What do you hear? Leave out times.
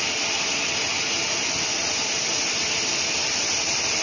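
Overhead stone block-cutting saw cutting through a granite block under water cooling.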